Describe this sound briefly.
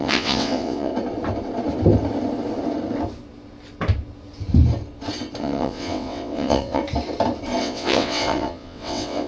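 Wire dog crate rattling and clanking in irregular bursts as a small dog stands up and paws against its gate, with scattered sharp knocks.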